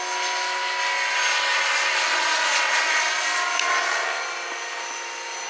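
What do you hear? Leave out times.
Radio-controlled helicopter in flight, making a steady whine of several tones that drift slightly in pitch.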